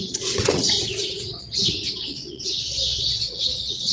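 Rabbits feeding on grass and dry leaves, giving repeated crisp rustling and light crunching with a few small clicks.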